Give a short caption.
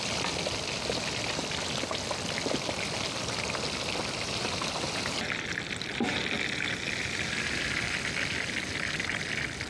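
Karimeen (pearl spot) fish deep-frying in hot oil.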